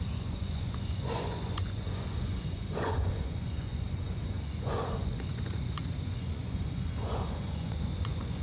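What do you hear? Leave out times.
Night insect chorus.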